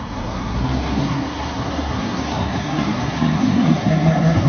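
Class 170 Turbostar diesel multiple unit's underfloor diesel engines opening up to depart. A steady engine drone builds in loudness from about a third of a second in.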